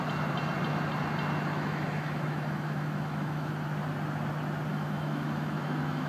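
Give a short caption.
Diesel passenger railcar running at a distance as it creeps toward the platform, a steady low engine hum.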